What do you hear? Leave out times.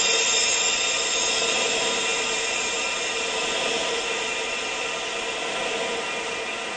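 Wind sound blended with many steady high ringing tones, part of a sound-therapy track for tinnitus relief.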